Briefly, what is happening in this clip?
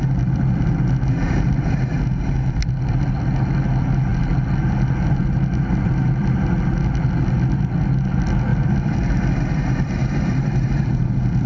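Steady, loud wind rumble on the microphone of a bicycle-mounted action camera, from a road bike riding fast down a mountain road.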